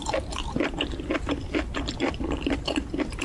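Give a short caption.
Close-miked chewing of enoki mushrooms in spicy sauce: a dense run of wet, crunchy mouth clicks.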